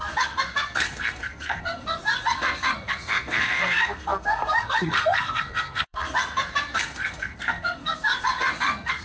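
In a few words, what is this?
laughter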